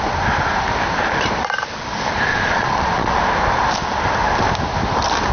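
Steady low rumble of light wind on the microphone outdoors, with a couple of sharp clicks about one and a half seconds in.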